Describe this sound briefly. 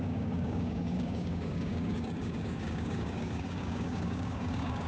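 Vehicle engines running loudly at a drag strip's starting line.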